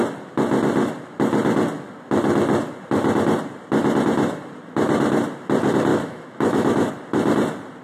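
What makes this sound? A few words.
gun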